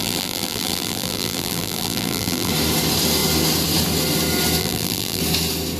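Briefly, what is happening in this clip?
ASV RT-120 tracked loader running a Prinoth forestry mulcher head. The diesel engine works under load while the spinning mulcher rotor keeps up a steady whine.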